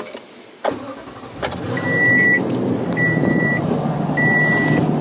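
Ignition keys jangling as the key is turned, then the Toyota Tundra's 5.7-litre V8 starts about one and a half seconds in and settles into a steady idle. Over it a dashboard warning chime beeps three times at an even pace.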